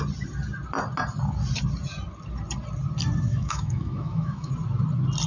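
Spoon knocking and scraping on a plastic dinner plate while eating: a few scattered sharp clicks, the two loudest close together about half a second in, over a low steady hum.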